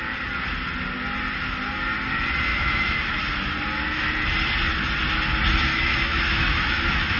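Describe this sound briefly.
Snowmobile engine accelerating.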